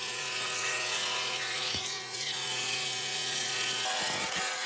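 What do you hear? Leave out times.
Power woodworking machinery running, a steady motor whine with sawing or cutting noise in the wood. It is heard across several shots that cut abruptly from one to the next.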